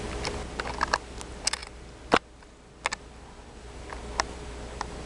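Irregular clicks and knocks of a Pixie-bob cat's head bumping and rubbing against a handheld camera, about nine in all, the loudest a little over two seconds in, over a steady hum.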